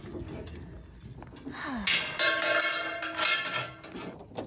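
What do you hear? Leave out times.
Steel tie-down chain and steel trailer loading ramps clinking and clanking as they are handled.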